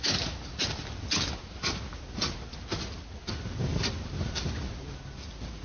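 Footsteps on wet, muddy grass, walking away at about two steps a second and growing fainter.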